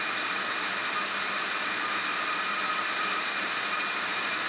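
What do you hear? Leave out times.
Ford 4.6 single-cam V8 running, with a steady high-pitched whine/whistle from the front of the engine at the serpentine belt and pulleys. The noise comes only on a cold start below freezing.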